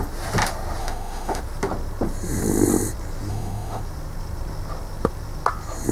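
Sleeping dog snoring, two slow snores about three and a half seconds apart, with soft breathing between. A single sharp click comes just before the second snore.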